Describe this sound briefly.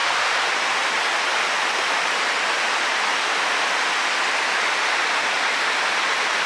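Steady rush of a forest stream and waterfall.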